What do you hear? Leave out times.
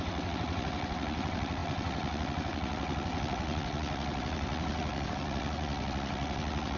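Band sawmill running steadily, its blade cutting a board lengthwise off a red-wood log. The machine noise is loud and unchanging throughout, a dense mix of steady tones.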